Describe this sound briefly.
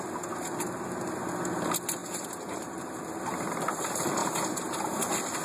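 Land Rover Defender engine running steadily as it climbs an off-road track, with branches and twigs repeatedly scraping, cracking and snapping against the vehicle.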